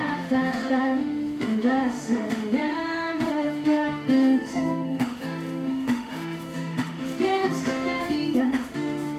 Diagonal, Barcelona, Espagne - chanteuse de rue
une chanteuse de rue à la station métro Diagonale
a street singer at Diagonale metro station
Barcelona, Spain, 14 March 2019, ~19:00